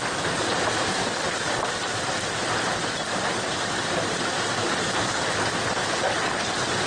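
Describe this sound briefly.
Heavy cloudburst rain pouring down, a loud dense steady hiss.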